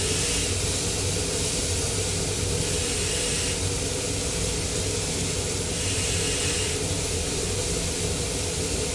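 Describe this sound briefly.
Venison steak sizzling steadily in a hot pan on a gas stove, over a steady low hum.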